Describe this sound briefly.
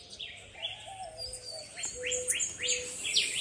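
Wild birds chirping and calling: many short, high chirps overlapping one another throughout, with a few held lower whistled notes.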